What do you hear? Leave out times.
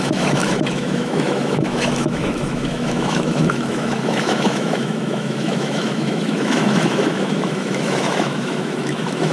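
Steady wind and water noise at the shore.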